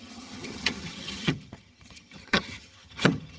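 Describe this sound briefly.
Hinged wooden nesting box swung shut against a wooden chicken coop, landing with dull wooden knocks.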